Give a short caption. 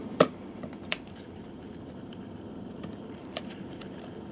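Handling noise from rubber dive fins and their plastic packaging: a few sharp clicks and rustles.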